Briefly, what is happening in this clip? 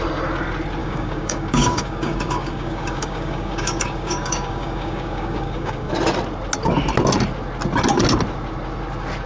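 A truck engine idling steadily under scattered metallic clanks and knocks from tow dolly gear being handled.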